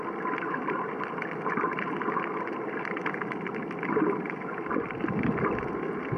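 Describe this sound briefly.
Underwater ambience picked up by a camera held under water.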